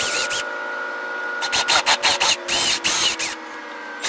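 Cordless drill enlarging pilot holes in an MDF speaker cabinet with a roughly half-inch bit: a steady motor whine, with three bursts of harsh noise as the bit cuts into the wood.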